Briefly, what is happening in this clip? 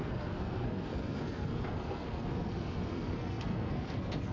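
Heavy diesel crawler sideboom tractors running steadily at a derailment cleanup site.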